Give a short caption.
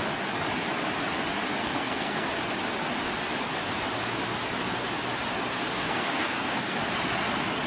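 Ocean surf breaking, a steady, even rush of water with no single wave or bird call standing out.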